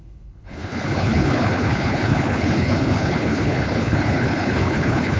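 Floodwater rushing through the open spillway gates of a river barrage: a steady, even rush of falling water that comes in just under a second in.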